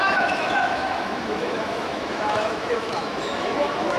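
Voices calling out across a small-sided football pitch during play, with occasional thuds of the football being kicked and bouncing on the artificial turf.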